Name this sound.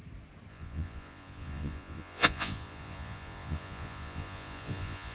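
golf club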